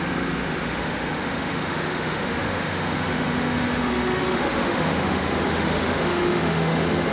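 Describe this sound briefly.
Diesel train engine running steadily, with a low hum and a thin high whine above it.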